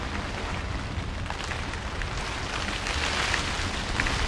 Chapel Fields, Helperthorpe, Malton, UK - inside poly tunnel ... outside thunderstorm ...
inside poly tunnel ... outside thunderstorm ... mics through pre-amp in SASS ... background noise ...